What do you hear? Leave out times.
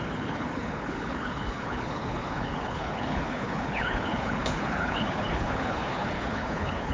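Steady outdoor storm ambience, a low rumble and hiss.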